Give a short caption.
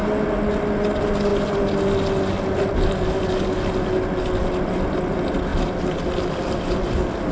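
Lyric Graffiti e-bike riding along a wet, slushy road: the electric motor whines over a steady rush of wind and tyre noise.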